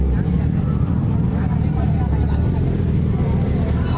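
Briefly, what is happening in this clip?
Motorcycle engines running steadily at low speed in street traffic, a continuous low rumble with voices calling over it now and then.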